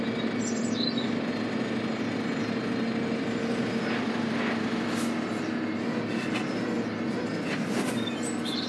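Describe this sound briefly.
Steady low drone of an idling lorry diesel engine, with a few faint bird chirps.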